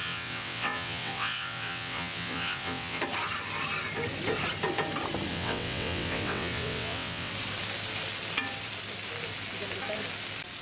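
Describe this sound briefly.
Chicken thighs sizzling on a hot flat-top griddle, a steady frying hiss. Now and then there is a sharp click of the metal tongs and spatula against the plate.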